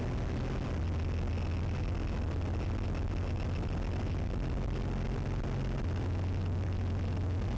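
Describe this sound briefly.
Motorcycle engine running under way, its low note shifting a few times with throttle, under loud wind rushing over the microphone.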